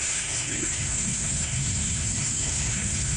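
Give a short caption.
Steady sizzle of hot oil in a non-stick frying pan, just after boiled, chopped beetroot has been added over fried peanuts and curry leaves.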